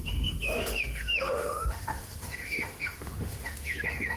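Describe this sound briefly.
A flock of chickens clucking, with many short, high calls repeated throughout.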